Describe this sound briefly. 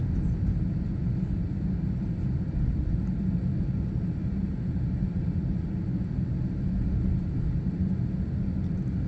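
Cabin noise inside a jet airliner taxiing on the ground: a steady low rumble from the engines at taxi power.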